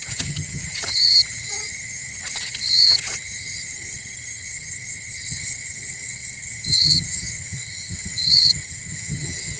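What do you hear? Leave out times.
Night insect chorus: crickets trilling steadily at two pitches.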